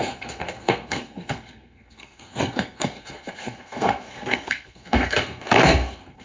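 Scissors cutting and scraping along the packing tape of a cardboard box, a quick run of small snips and scratches with a short pause. Near the end there is one louder scrape of cardboard.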